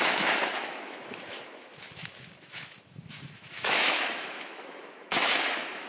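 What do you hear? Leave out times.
Six shots from an AR-15 rifle.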